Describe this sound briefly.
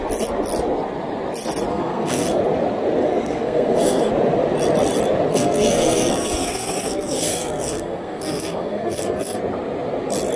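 Steady rush of flowing river water.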